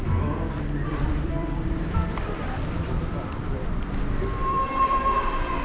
Changing sounds along the High Street, Worcester, UK - Shops-People
Recorded during a walk along the High Street shopping area with snatches of conversations, street entertainers and the changing ambient image as I visit locations and change direction.
England, United Kingdom, 4 July